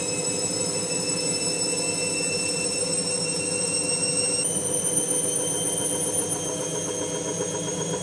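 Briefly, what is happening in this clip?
Hotpoint front-loading washing machine's motor whining as the drum goes up into spin: a wavering whine.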